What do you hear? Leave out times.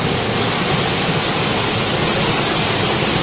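Waterfall rushing steadily: an even, unbroken wash of falling water.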